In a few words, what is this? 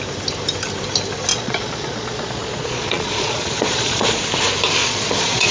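spoon stirring pot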